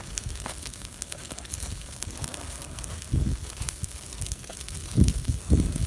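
Dry grass burning, crackling with many small sharp pops over a steady hiss. A few dull low thumps come about halfway through and twice near the end.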